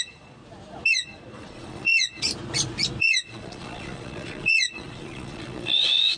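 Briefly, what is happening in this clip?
Alexandrine parakeet calling.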